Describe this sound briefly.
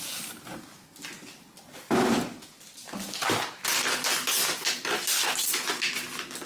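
Plastic packaging rustling and crinkling as groceries are unpacked from a cardboard box.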